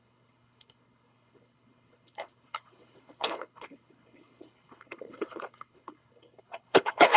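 Sealed hockey card boxes being handled, with a few light knocks and scrapes. Near the end comes a loud burst of crinkling and ripping as the plastic shrink wrap on a box is cut and torn open.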